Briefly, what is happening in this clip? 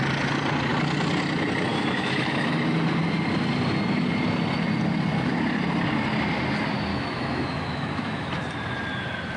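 British Rail Class 14 diesel-hydraulic shunter D9531 under power as it pulls away along the line.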